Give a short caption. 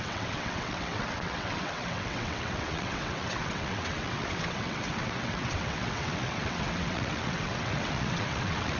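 Steady rushing of a cascading mountain creek, growing steadily louder as it is approached.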